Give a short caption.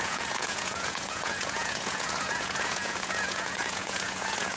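A large flock of geese in flight, honking continuously: a dense chorus of many overlapping calls.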